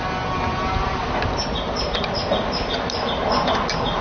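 A small bird calling over faint outdoor background noise: from about one and a half seconds in, a high two-note chirp, the first note stepping down to a lower second one, repeats about three times a second. A few sharp clicks from a screwdriver turning a screw in the case's front panel come in the second half.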